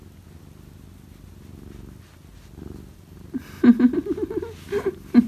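A domestic cat purring steadily while its chin is rubbed. From about three and a half seconds in, its fur brushes right against the microphone, adding loud rustles and bumps over the purr.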